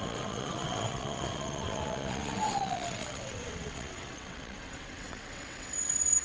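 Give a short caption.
Street traffic with cars and a Škoda 14T low-floor tram passing over the rails.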